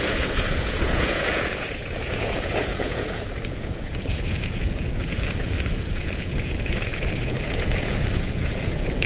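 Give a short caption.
Wind buffeting the microphone and skis scraping and hissing over icy snow during a downhill run.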